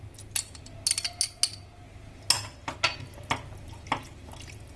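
A steel spoon clinking against glass bowls as orange liquid food colour is scraped out and stirred into candied watermelon-rind cubes in sugar syrup. About a dozen light, irregular clinks, with a quick cluster about a second in.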